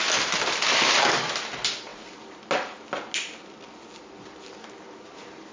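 Clear plastic air-cushion packing crinkling and rustling for about two seconds as a hand rummages in it, followed by three light knocks about two and a half seconds in.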